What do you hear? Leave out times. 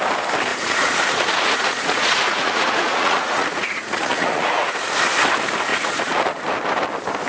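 Wind rushing over the microphone of a camera carried by a skier on the move, mixed with the hiss and scrape of skis turning on packed snow, swelling and easing from turn to turn.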